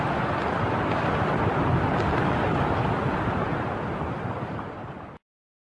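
Steady rushing wind noise that fades out about four and a half seconds in and cuts to silence.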